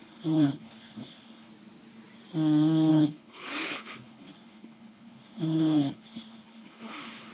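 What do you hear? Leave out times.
A sleeping dog snoring.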